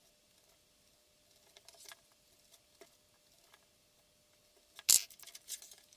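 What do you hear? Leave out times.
Scattered small clicks, taps and rustles of hand-stitching thick leather: thread snips clicking and thread pulled through the leather on a cutting mat.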